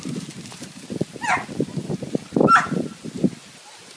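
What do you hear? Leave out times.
Papillon yapping.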